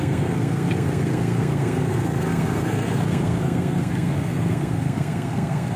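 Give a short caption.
Steady road traffic noise from motorcycles and motorcycle tricycles driving past, their small engines running continuously.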